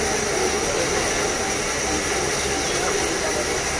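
Steady background hum and hiss of a busy room, with faint, indistinct voices in it.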